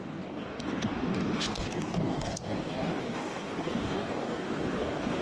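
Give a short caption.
Sea waves washing against the rocks: a steady wash of surf.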